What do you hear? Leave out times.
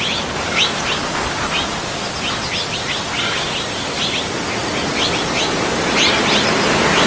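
Small birds chirping in many quick, short high notes over a steady outdoor hiss.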